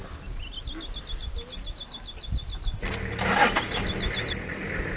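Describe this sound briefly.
Low steady rumble of an idling safari vehicle's engine.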